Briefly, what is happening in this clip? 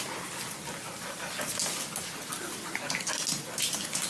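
Puppies play-wrestling on a wooden parquet floor.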